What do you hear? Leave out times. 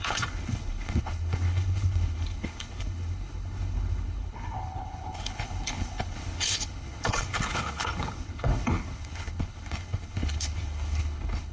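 Metal tools and parts being handled on a workbench: scattered clicks, clinks and knocks.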